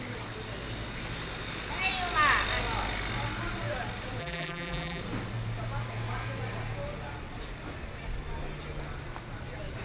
Minsheng St., Yilan City - Traditional Market
Walking in the traditional markets of indoor and outdoor, Binaural recordings, Zoom H4n+ Soundman OKM II
Yilan County, Taiwan, 5 November 2013